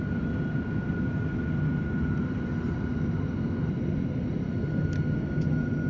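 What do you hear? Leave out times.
Boeing 737-800's CFM56-7B jet engines at taxi idle, heard from inside the cabin: a steady hum with a thin, high whine over a deeper drone.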